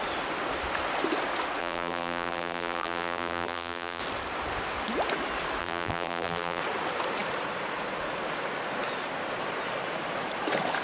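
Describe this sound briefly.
Steady rush of a wadeable river's current, with a few brief sharp noises scattered through.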